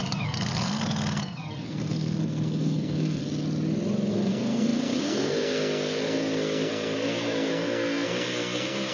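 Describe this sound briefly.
Supercharged engine of a super modified two-wheel-drive pulling truck running hard under load as it drags the sled, its pitch wavering slowly.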